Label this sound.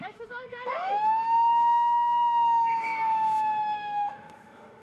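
siren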